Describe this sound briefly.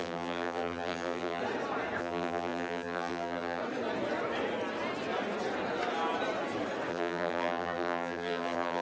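Hubbub of a large audience talking all at once in a hall as it breaks for the interval, no single voice standing out.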